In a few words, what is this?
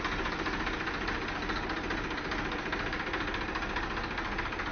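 tractor engine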